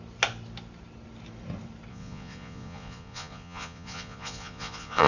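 Light scattered clicks and taps from hand work at the base of a motorcycle front fork leg, with one sharp clack about five seconds in.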